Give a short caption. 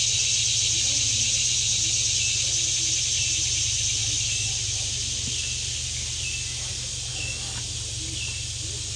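Steady high-pitched insect chorus.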